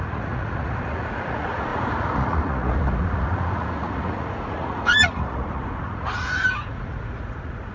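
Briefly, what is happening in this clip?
Domestic swan goose calling.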